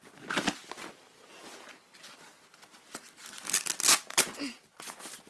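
Rustling and scraping of a typewriter's carrying bag being handled and opened, with a few sharp clicks. The rustling is loudest about three and a half seconds in.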